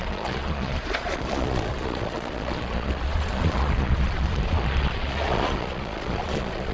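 Wind buffeting the microphone with a heavy low rumble, over small sea waves lapping and splashing against shoreline rocks.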